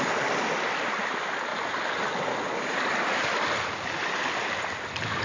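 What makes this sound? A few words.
ocean waves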